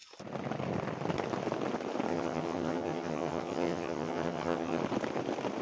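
Steady rain falling on rainforest foliage: a dense, even patter of drops that starts abruptly about half a second in.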